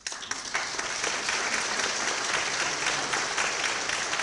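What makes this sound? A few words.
applause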